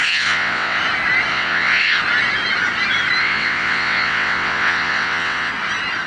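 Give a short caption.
A large flock of gulls calling all at once, many overlapping squawks and cries in a continuous chorus.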